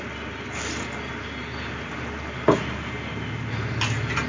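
A steel ladle stirring chicken gravy in a pressure cooker, with a sharp metal clink against the pot a little past halfway and a few lighter clinks near the end, over a steady low hum.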